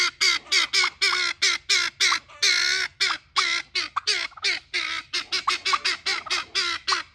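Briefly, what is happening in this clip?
Helmeted guineafowl alarm-calling.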